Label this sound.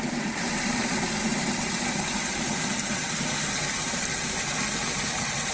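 water tap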